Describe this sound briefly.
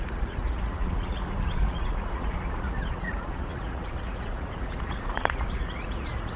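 Small birds chirping and twittering in the trees, many faint short calls scattered throughout, over a steady low hum of distant road traffic.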